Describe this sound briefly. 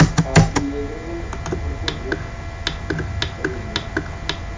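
Computer keyboard keys being typed.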